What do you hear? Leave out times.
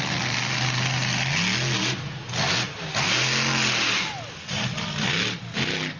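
Monster truck engine running loud and revving up and down repeatedly as the truck drives on the dirt track.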